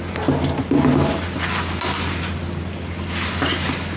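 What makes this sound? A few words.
dough kneading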